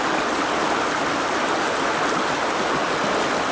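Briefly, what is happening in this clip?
Gentle river stream flowing: a steady, even rush of running water.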